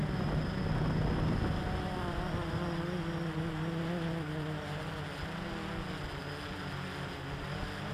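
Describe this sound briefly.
Multirotor drone's electric motors and propellers running with a steady loud buzz, their pitch wavering up and down as the drone holds and shifts position.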